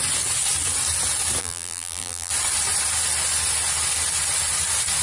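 Diced potatoes sizzling steadily in hot mustard oil in a kadhai, with a few light scrapes of a wooden spatula turning them in the first couple of seconds.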